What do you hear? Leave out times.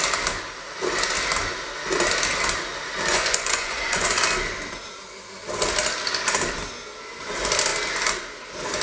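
Electric hand mixer running with its dough hooks in a stainless steel bowl, kneading a flour dough.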